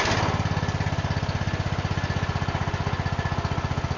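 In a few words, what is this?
small engine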